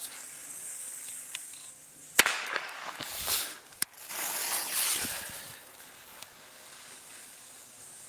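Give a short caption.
Pyro Cracker firecrackers going off.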